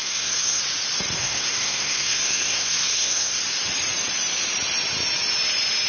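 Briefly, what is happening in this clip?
Corded angle grinder starting up and cutting into the steel shell of a refrigerator compressor: a loud grinding hiss with a high motor whine that sags under load.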